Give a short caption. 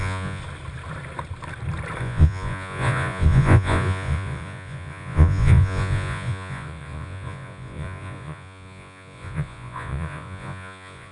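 Whitewater rapids rushing and splashing around a kayak, with a heavy low rumble and frequent irregular loud splashes as the boat runs through the waves.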